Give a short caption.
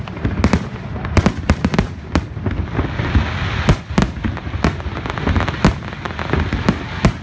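Fireworks display.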